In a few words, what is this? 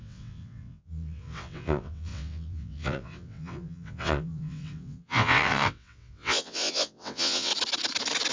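hand saw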